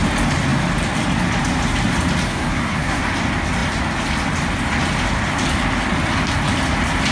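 Steady, even hiss of background noise at a constant level, with a few faint ticks.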